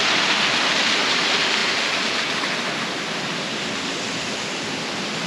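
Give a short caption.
Small waterfall cascading over rocks.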